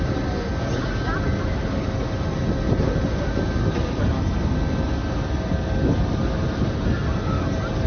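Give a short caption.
Passenger boat's engine running steadily.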